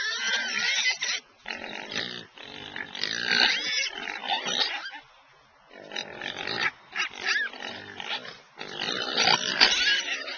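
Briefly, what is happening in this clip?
Pigs calling in repeated bursts of high, wavering squeals mixed with lower grunts.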